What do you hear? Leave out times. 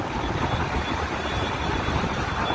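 Riding noise from a moving motorbike in road traffic: wind buffeting the microphone over the rumble of tyres and engines, with trucks, cars and auto-rickshaws close by. Faint high tones sound briefly a few times.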